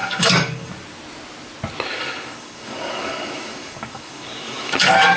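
Small mechanical sounds from handling a Sentry safe's combination lock: a single sharp click about one and a half seconds in, faint rubbing in the middle, and a few short knocks near the end.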